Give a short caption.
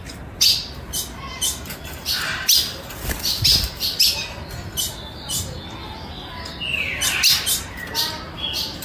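Female ultramarine grosbeak (azulão) giving short, sharp chip calls over and over at irregular intervals, sometimes two or three in quick succession. A few dull low thumps come through.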